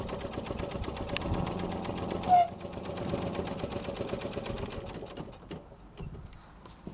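Vintage single-cylinder St. Lawrence marine engine putt-putting, then being shut off: after a short sharp sound about two and a half seconds in, the beats slow, spread out and fade as the engine runs down to a stop near the end.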